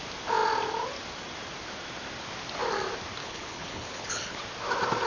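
Kitten mewing: three short meows about two seconds apart, the last one the longest. A sharp click sounds right at the start.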